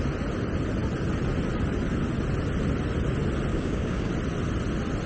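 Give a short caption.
Beach ambience: steady wind buffeting the microphone over the wash of surf.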